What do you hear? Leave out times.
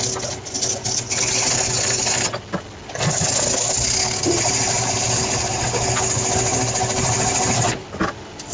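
A brush scrubbing the solder side of a television's circuit board with isopropyl alcohol: a hissy rubbing of bristles on the board, in long stretches broken by several short silences.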